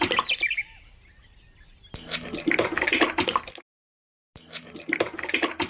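Wet cement slurry pouring and splashing in three short bursts with abrupt cuts between them: first from a small cup into a sand mould, then from a miniature cement mixer's tipped drum into a small pail.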